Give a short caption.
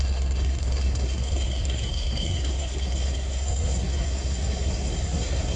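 Union Pacific diesel locomotives passing slowly close by: a steady, deep engine rumble with thin, steady high-pitched wheel squeal over it.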